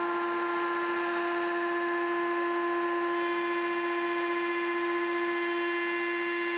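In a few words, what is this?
router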